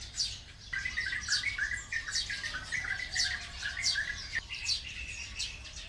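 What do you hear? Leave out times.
Oriental white-eyes and sparrows calling together.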